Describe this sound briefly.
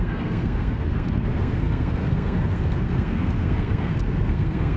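Steady low rumble of road and tyre noise inside the cabin of a moving Toyota Prius.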